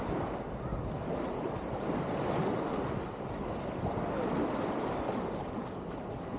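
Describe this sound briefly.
Beach ambience.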